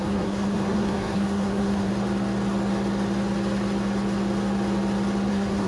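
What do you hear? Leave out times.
WoodMaster 25-inch molder/planer running with its dust collector, planing a wide oak slab: a loud, steady motor drone with the hiss of the cutterhead taking wood.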